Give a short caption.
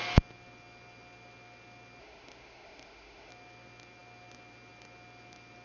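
Police radio channel between transmissions.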